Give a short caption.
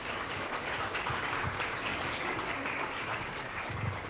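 Audience applauding.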